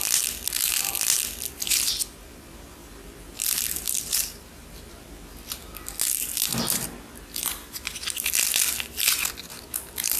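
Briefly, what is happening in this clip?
A dried clay donut shell with a gold glitter coating being cracked, crumbled and peeled apart by fingers: crisp crackling and crunching in several runs, split by short pauses.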